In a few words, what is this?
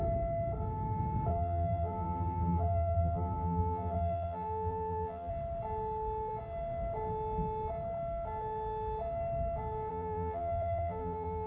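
crossing alarm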